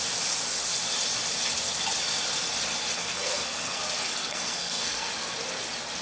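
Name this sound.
frying pan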